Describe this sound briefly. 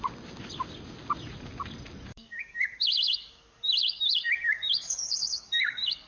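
A hen clucking.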